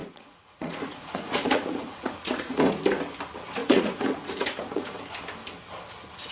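Light clinks and knocks of dishes and cutlery at a table, among indistinct voices.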